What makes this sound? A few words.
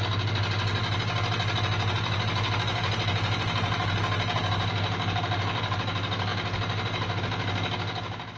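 milling machine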